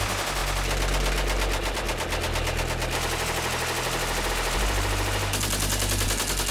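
Rapid gunfire from rifles: strings of fast, evenly spaced shots, with the sound changing abruptly a few times as one burst gives way to another.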